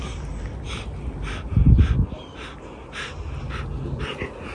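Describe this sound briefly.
Alaskan malamute huffing and breathing as it play-mouths a fleece sleeve, with short irregular rustles of fur and fabric.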